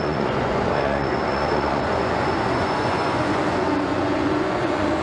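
Heavy construction machinery running: a steady noise of diesel engines, with a thin high whine that breaks off and comes back.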